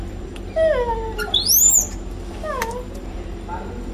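Macaque calls: a falling, whining call about a second in, a short high squeal that rises sharply just before the middle (the loudest sound), and another falling call near the end.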